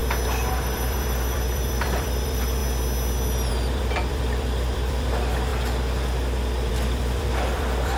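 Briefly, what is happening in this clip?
Truck-mounted borewell drilling rig's engine and air compressor running loud and steady.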